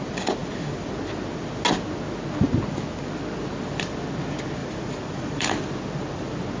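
Knife cutting through a piece of a football boot, giving a few short, sharp clicks and snaps, the loudest about one and a half seconds in.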